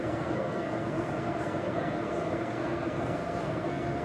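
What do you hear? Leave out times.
Steady running noise of a commuter train car, heard from inside: an even rumble with a constant hum and a few faint ticks.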